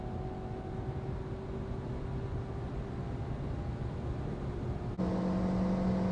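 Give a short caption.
Turbocharged four-cylinder engines at full-throttle acceleration, heard from inside the cabin. First the Seat Leon Cupra 280 launches and pulls hard through the gears, its pitch climbing and dropping back at each upshift.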